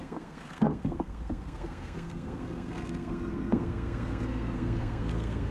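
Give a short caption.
Kayak paddle strokes dipping and splashing, with water lapping at the hull.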